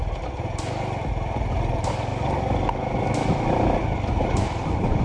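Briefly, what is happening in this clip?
Kawasaki Bajaj CT100 motorcycle's single-cylinder four-stroke engine running steadily while being ridden.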